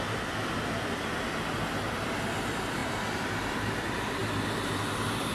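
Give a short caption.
HDPE/PP film recycling extrusion line running while processing film: a loud, steady machinery noise with a few faint steady tones.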